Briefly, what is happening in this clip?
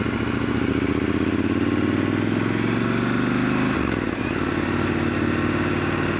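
Triumph Scrambler 1200 XC's parallel-twin engine pulling away and accelerating.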